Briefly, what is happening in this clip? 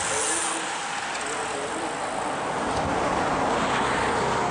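A bunch of racing road cyclists passing close by.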